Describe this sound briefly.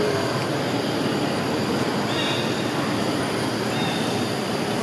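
Steady outdoor background hiss.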